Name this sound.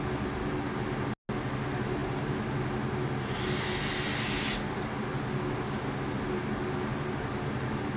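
vape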